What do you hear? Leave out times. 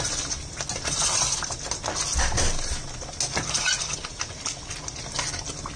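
Egg curry simmering and sizzling in a stainless steel pan: a steady hiss with many small irregular pops, and a spatula stirring and scraping through it now and then. There are a few sharper knocks.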